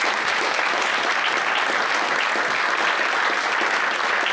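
Audience applauding, many hands clapping at a steady, even level.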